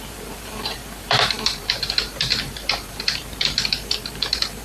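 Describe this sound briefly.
Small, irregular clicks and taps of a screwdriver working the screws around the heatsink and fan inside an open laptop's plastic case.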